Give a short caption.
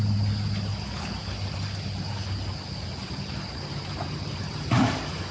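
Outdoor ambience.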